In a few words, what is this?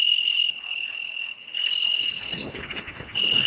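tone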